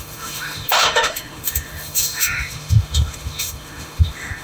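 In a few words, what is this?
insect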